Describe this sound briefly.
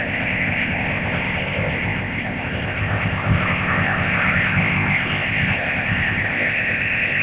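Four-wheel farm tractor engine running steadily while it tills a wet, muddy field.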